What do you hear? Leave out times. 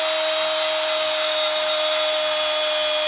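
Television commentator's long goal cry, one unbroken held "gooool" on a steady pitch that sags very slightly, over a crowd's cheering.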